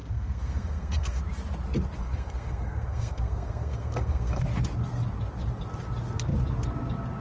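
A few short, sharp knocks and handling bumps over a steady low rumble, from someone moving about in the cab of a skid steer.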